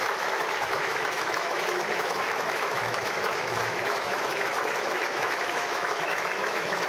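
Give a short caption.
Large audience applauding steadily.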